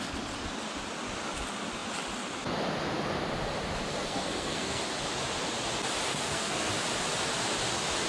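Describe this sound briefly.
Waterfall pouring into a pool.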